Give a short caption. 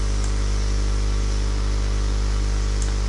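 Steady electrical mains hum with hiss on the microphone line, and a few faint ticks.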